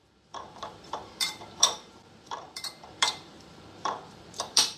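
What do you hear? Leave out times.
A metal spoon clinking and scraping against a ceramic bowl while stirring chopped onion, green chilli and coriander leaves.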